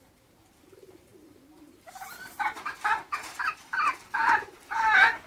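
A chicken clucking: a run of about eight loud, quick clucks starting about one and a half seconds in.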